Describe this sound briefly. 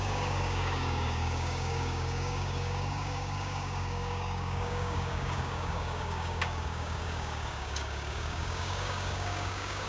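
New Holland 3630 Special Edition tractor's three-cylinder diesel engine running steadily while it pulls a tine cultivator through ploughed soil.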